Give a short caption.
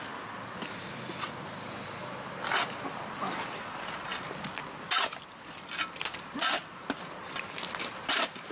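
Spade digging into wet, stony soil.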